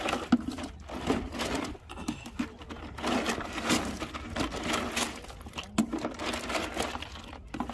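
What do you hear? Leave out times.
Close, uneven crackling and rubbing handling noise as a hand rummages among a mass of small freshly caught scad in a plastic cooler, with many small clicks and scrapes.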